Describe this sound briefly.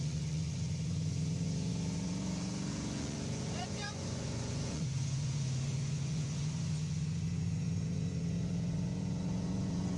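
1966 Ford Mustang's engine and exhaust heard from inside the cabin while driving.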